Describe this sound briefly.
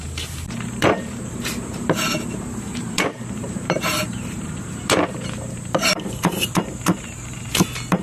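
Knife chopping garlic on a wooden chopping board. A few scattered knocks come first.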